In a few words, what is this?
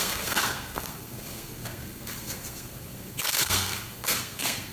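chip bag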